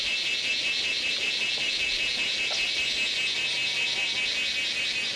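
Night chorus of calling animals: a high, rhythmic chirping at about five pulses a second over a steady high drone.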